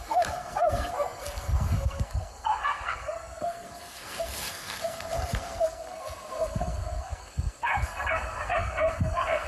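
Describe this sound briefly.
Hunting dogs barking in repeated runs of quick, high yelping barks, with short lulls in between.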